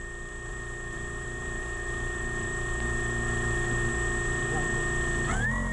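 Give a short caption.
Electric motor and propeller of an RC Tiger Moth model heard from a camera on board.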